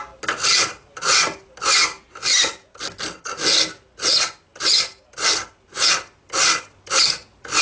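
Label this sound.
file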